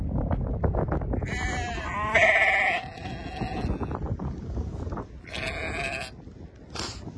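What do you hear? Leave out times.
A flock of Karakachan sheep bleating several times, separate calls over a constant low rustling and shuffling of the crowded animals.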